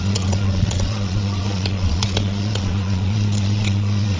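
A cat chewing its food: irregular sharp clicks and crunches, about two a second, over a steady low hum.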